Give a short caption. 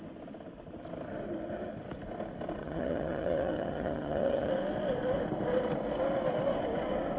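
A 1/10-scale MST CFX RC crawler's 27-turn brushed motor and geared drivetrain whine as it drives, the pitch wavering up and down with the throttle.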